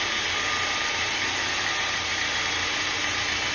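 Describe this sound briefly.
Sawmill machinery running steadily, an even engine-like drone.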